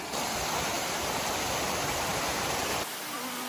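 Rushing creek water tumbling over rocks, a steady full hiss that turns thinner and lighter a little over two and a half seconds in.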